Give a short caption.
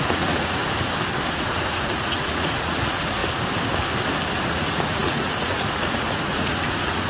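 Heavy rain falling steadily on a camper's roof, heard from inside as an even hiss with an occasional sharper tick of a single drop.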